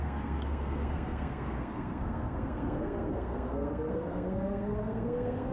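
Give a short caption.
Riding noise with wind rushing over the microphone.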